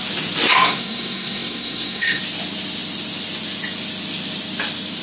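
Oil and a little lard sizzling in a hot frying pan, a steady hiss, with two sharp clinks about a half and two seconds in.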